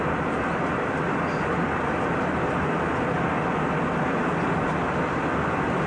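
Steady cabin noise of an Airbus A321 airliner in flight: even engine and airflow noise heard from inside the passenger cabin, unchanging throughout.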